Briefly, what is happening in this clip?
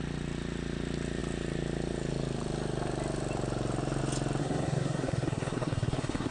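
Royal Enfield Classic 350's single-cylinder engine running as the motorcycle rides in.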